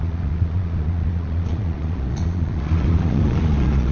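Passenger lift running with a steady low rumble; the lift doors slide open near the end.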